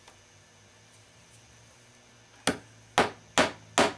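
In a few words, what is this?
hammer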